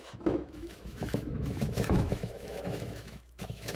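Plastic cling wrap crinkling and crackling as it is pressed and smoothed around the rim of a bowl, with a few sharp crackles.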